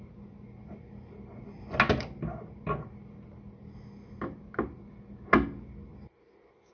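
Steel Multifix tool post being lifted off its post and set down on the machine table: a series of metal clunks and knocks, about half a dozen, the loudest near five and a half seconds in.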